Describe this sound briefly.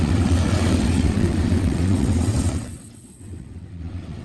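Double-stack intermodal freight train cars rolling past, a loud steady rumble of steel wheels on rail.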